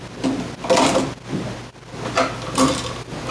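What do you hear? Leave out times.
Irregular clicks and small snaps of hand tools, pliers and wire strippers, working electrical cable at a plastic electrical box.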